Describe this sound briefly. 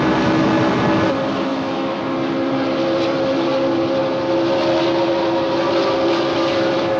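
Grand Prix racing car engines running at speed.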